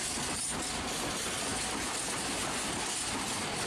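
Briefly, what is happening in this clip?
A freight train of empty steel-carrying bogie wagons, hauled by a Class 66 diesel, rolling past at speed with a steady rumble and the clickety-clack of wheels over rail joints.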